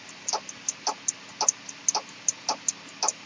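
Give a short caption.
Steady, even ticking of a c1890 pocket chronometer's detent escapement running.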